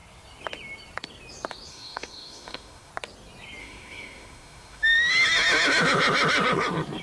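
Horse hooves clip-clopping, eight sharp steps about two a second, then a loud horse whinny of about two seconds starting a little after four and a half seconds in, falling in pitch with a quavering pulse. Faint bird chirps sound behind.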